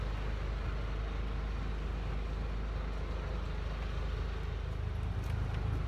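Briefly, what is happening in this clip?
A vehicle's engine running steadily, a low drone heard from on board.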